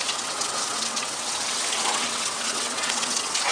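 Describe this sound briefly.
Stream of water splashing onto a truck's steel wheel and tyre, rinsing off degreaser.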